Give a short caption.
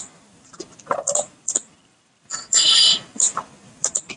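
Computer keyboard being typed on in short irregular taps and clicks, about a dozen in all.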